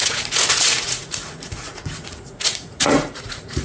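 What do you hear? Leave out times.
Baking parchment paper crinkling and rustling under gloved hands pressing and shaping a log of soft dough on a tray.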